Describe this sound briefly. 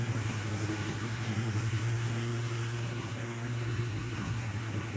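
Zero-turn mowers' engines running steadily while mowing at a distance, a continuous hum.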